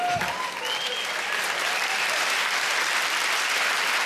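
Theatre audience applauding after a punchline. The clapping builds over the first two seconds and then holds steady, with a few voices calling out near the start.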